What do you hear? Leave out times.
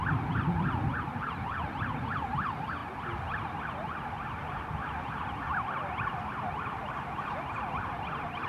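A siren sounding in a fast, evenly repeating rise-and-fall pattern.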